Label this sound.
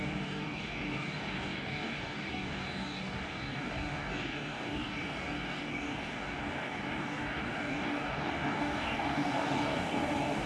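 passenger train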